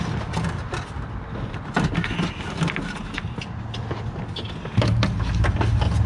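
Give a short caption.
Scattered clicks, taps and rustles of hands handling wiring and plastic trim in a car's engine bay.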